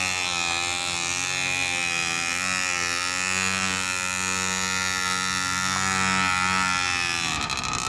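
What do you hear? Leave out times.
Gas Gas TXT Boy youth trials motorcycle's small two-stroke engine running at low revs as it is ridden over rough ground.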